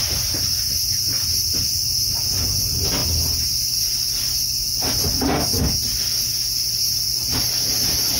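Steady high-pitched drone of an insect chorus, with a few faint soft knocks about five seconds in.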